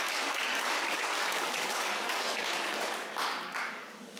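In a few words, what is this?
applause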